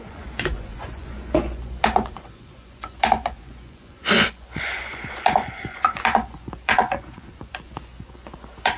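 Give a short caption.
Buttons on an Eton American Red Cross weather radio being pressed while its clock is set: a string of short plastic clicks, some in quick pairs and triplets.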